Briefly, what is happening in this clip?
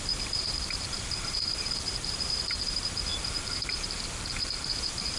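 Outdoor riverbank ambience: a steady, high-pitched, rapidly flickering chirring, with scattered short chirps and ticks over it.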